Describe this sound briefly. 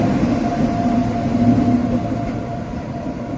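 Indian Railways WAP7 electric locomotive running light past at speed.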